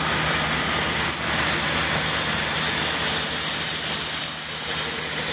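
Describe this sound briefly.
Standing steam locomotive Southern Railway 4501 venting steam: a loud, steady hiss with a low, even hum beneath it.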